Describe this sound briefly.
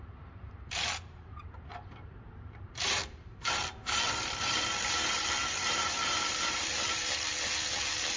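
Cordless battery ratchet driving a stud extractor on a broken bolt: four short trigger spurts.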